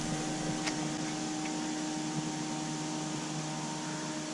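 Steady faint hum of a few even tones over a soft hiss, with a faint tick about a second in.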